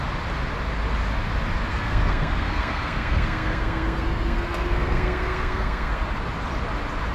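Steady outdoor rumble of distant traffic. A faint engine tone rises slowly in pitch for a couple of seconds midway.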